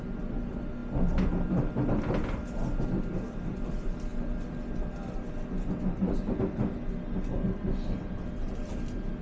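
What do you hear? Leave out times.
Inside a London Underground S7 Stock train carriage on the move: a steady low rumble of wheels and motors.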